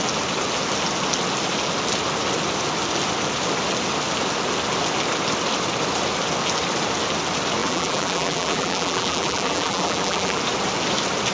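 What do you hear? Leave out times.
Steady, even rain-like hiss with faint fine patter and no separate knife strikes.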